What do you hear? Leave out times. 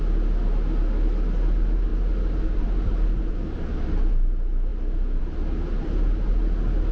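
London double-decker bus running, heard from inside the bus: a steady low rumble from the engine and cabin.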